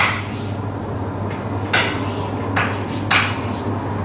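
Chalk tapping and scraping on a blackboard as symbols are written: a few short, sharp taps about two to three seconds apart, over a steady low hum.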